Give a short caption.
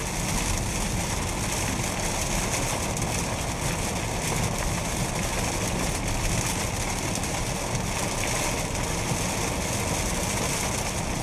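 In-cabin sound of a Fiat Toro's 2.0 turbodiesel driving on a wet road: a steady low drone of engine and tyres under an even hiss of tyres on water.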